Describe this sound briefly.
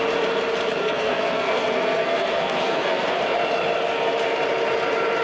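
An MTH O gauge model Norfolk Southern diesel locomotive pulling a string of freight cars along three-rail track. It makes a steady, even running sound of motor and rolling wheels with a constant hum.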